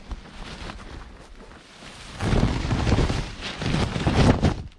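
Loud rumbling, rustling noise on the microphone. It swells up about halfway in, runs for a couple of seconds, and then drops away just before the end.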